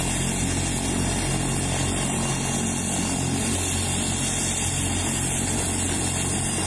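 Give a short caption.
AgustaWestland helicopter's turbine engines running at ground idle, a steady high whine over a low hum.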